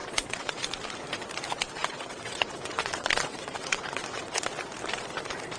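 Wood fire crackling in a fireplace: irregular sharp pops and snaps, several a second, over a soft steady hiss.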